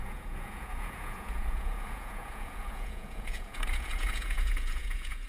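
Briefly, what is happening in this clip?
Wind buffeting the microphone of a camera riding a downhill mountain bike at speed, with the tyres rolling over dirt and loose gravel. Scattered knocks and rattles come from the bike as it hits bumps.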